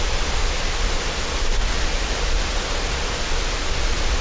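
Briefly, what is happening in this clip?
Wind blowing over open prairie: a steady rushing hiss with low buffeting on the microphone.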